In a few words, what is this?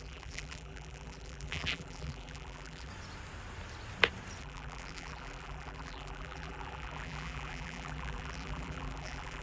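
food packaging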